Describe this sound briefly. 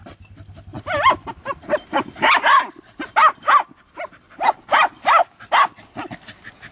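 Jagdterriers barking at an armadillo.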